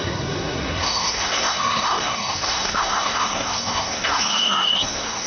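Wetland field ambience with birds calling. About a second in, a steady high-pitched buzz sets in under the calls, with a short rising whistle a little after the middle.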